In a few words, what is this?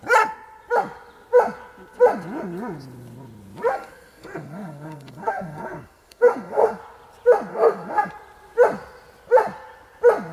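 dog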